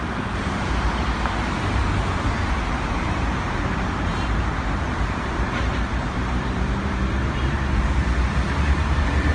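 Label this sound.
traffic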